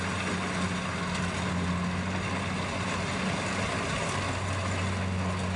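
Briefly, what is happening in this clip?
Kubota DC70Plus rice combine harvester's diesel engine running steadily under load while cutting and threshing rice, a loud, even low drone.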